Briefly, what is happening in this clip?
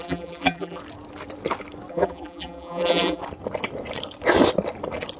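Close-miked eating sounds of sauce-coated noodles: repeated wet slurps and chewing in irregular bursts.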